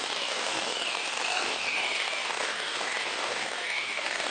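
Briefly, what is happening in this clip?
Wind rushing over the microphone of a camera mounted on an MFD Nimbus Pro 1900 mm RC plane in flight.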